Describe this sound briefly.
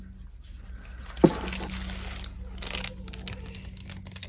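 Plastic packaging being crinkled and torn open by hand.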